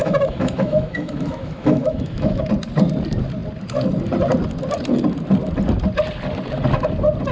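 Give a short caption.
Water slapping and splashing against the side of a boat's hull, with irregular sharp slaps over a busy, noisy wash and wind buffeting the microphone.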